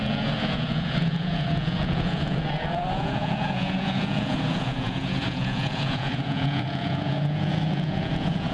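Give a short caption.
Several 1600cc banger racing cars' engines running together around the track in a steady loud din, with revs rising and falling as the cars accelerate.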